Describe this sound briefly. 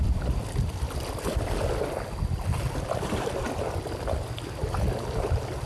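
Wind buffeting the microphone.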